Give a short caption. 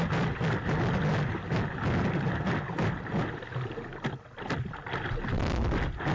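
Wind buffeting the microphone of a camera mounted on the nose of a stand-up paddleboard, as a loud low rumble, with water splashing and slapping against the board as it rides through choppy water.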